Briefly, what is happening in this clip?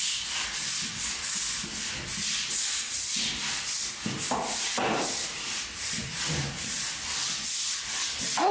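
Stiff-bristled broom scrubbing a wet tiled floor in quick, repeated back-and-forth strokes, bristles rasping against tile being cleaned with an acid wash.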